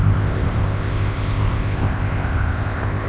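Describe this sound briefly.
Road traffic.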